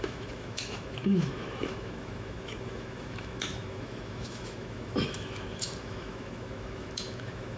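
Close-up chewing of fried chicken wings: scattered mouth clicks and smacks a second or so apart, with a short hummed "mm" about a second in.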